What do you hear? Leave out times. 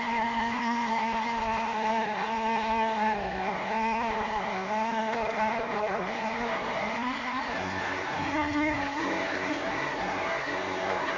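O.S. 21 RXM nitro glow two-stroke marine engine of an RC model power boat running flat out, heard from on board the boat: a loud, steady high-pitched drone.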